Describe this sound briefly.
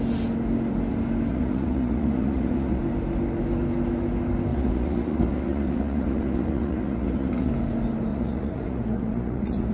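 A car being driven, heard from inside the cabin: a steady engine and road rumble with a low hum.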